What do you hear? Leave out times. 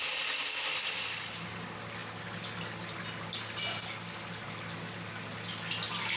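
Water running with a steady hiss that stops and starts, with a low steady hum in the quieter stretch between.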